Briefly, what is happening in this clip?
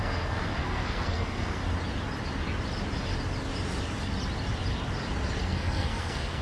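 Outdoor background noise.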